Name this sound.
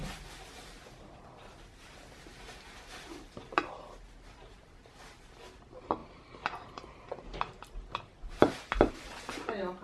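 spoon and bowl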